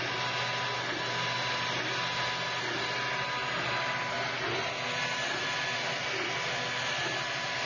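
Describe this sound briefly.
MakerBot Replicator 2 desktop 3D printer running a print: a steady fan hiss under the whine of its stepper motors.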